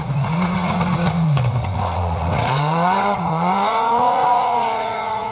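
Rally car engine under hard acceleration, its pitch dropping and climbing again through gear changes, then holding a high steady note near full revs. The sound starts abruptly after a brief gap at the edit.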